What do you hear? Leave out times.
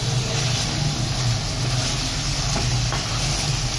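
Chicken pieces frying gently in oil with chopped garlic in an aluminium karahi over a low flame: a steady soft sizzle over a low hum.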